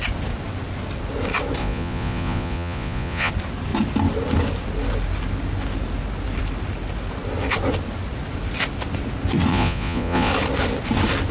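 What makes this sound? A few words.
sponge tearing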